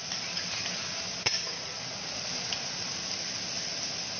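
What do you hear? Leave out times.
Squid, salmon and meat sizzling in oil on a flat steel teppanyaki griddle, a steady hiss over a low hum.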